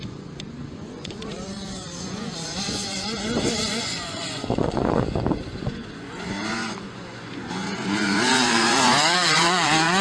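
Small youth motocross bikes' engines revving on a dirt track, the pitch climbing and dropping again and again as the riders work the throttle. There is a brief loud burst about halfway, and the engine is loudest and most wavering near the end.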